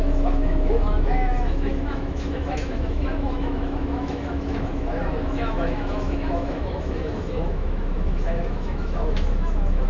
Espace Médical les Marines, Grosseto-Prugna, France - the boat 01
Welcom on board
Captation ZOOM H6
28 July 2022, ~18:00